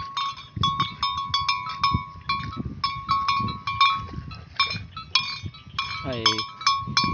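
A metal neck bell on a grazing water buffalo clanking over and over, several irregular strikes a second, each ringing the same note.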